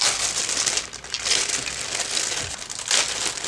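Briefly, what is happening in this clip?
Clear plastic wrapping crinkling and tearing as individually wrapped watercolour half pans are unwrapped by hand, with sharp clicks as the small pans are handled and set down.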